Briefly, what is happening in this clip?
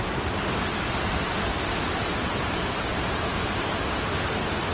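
Waterfall and whitewater rapids rushing over rocks: a loud, steady wash of noise with no let-up.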